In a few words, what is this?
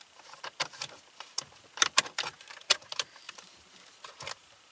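hand tools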